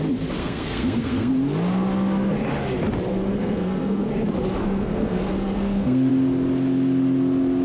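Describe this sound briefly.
Sea-Doo RXT-X 300 personal watercraft's supercharged three-cylinder engine running at speed, its pitch climbing and falling several times as the throttle changes.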